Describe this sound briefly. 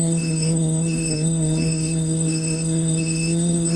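TBS Discovery quadcopter's four brushless motors and propellers humming steadily, heard from on board.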